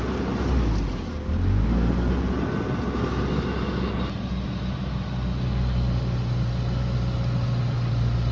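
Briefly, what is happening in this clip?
Komatsu D31P bulldozer's diesel engine running steadily while working.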